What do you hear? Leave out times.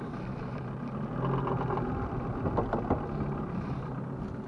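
Small boat's outboard motor running steadily while the boat is under way on choppy water, with a few sharp knocks.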